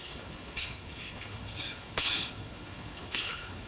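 Steel blacksmith's tongs clinking against each other and the anvil as they are handled. Several sharp metallic clinks with a short ring, the loudest about two seconds in.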